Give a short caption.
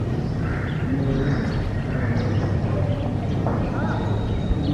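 Outdoor ambience.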